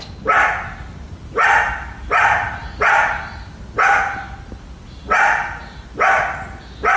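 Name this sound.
coyote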